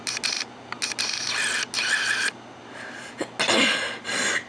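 A camera's autofocus motor clicking and whirring in short bursts as it hunts for focus, then a person coughs twice in the second half.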